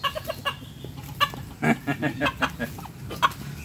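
Chickens clucking in a quick run of short, sharp calls, with a few louder clucks about one and a half seconds in and again near the end.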